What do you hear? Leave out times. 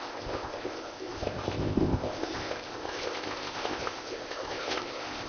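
Heavy rain falling with floodwater running and splashing: a steady rush of water full of small spatters.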